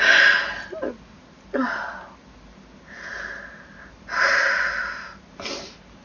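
A woman crying, taking about six deep, shaky breaths in and out with short pauses between them as she tries to calm herself.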